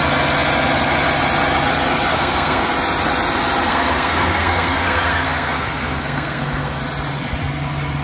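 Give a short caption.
The 2009 Chevrolet Silverado 1500's engine idling steadily with the hood open.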